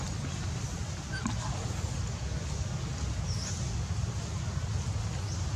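Steady low outdoor background rumble, like wind or distant traffic, with one sharp click about one and a half seconds in.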